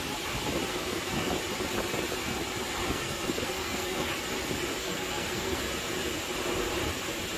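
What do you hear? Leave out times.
Daikin RKS71HVMG inverter outdoor condensing unit running: a steady mechanical hum from its fan and compressor, with a constant low tone.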